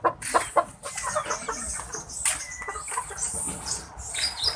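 Chickens clucking with a flutter of wings, and quick steps of plastic slides on gritty ground making several sharp clicks in the first second.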